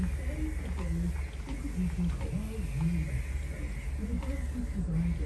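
Indistinct voice talking quietly in the background, over a steady low hum.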